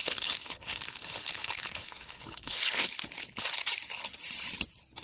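Toy packaging crinkling and rustling in the hands as a blind-pack capsule is opened, with small sharp crackles throughout; it dies away about five seconds in.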